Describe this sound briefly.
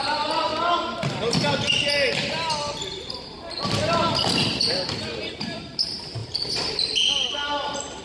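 Basketball dribbled on a hardwood gym floor, with repeated bounces under spectators' voices echoing in the gym.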